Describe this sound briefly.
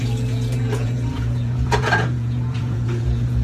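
Water sloshing and splashing in plastic basins as clothes are hand-washed, with a plastic dipper knocking against the tubs.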